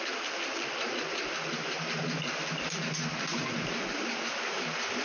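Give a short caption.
Barber's scissors snipping rapidly over a comb during a haircut, a run of fine clicks, over a steady low hum.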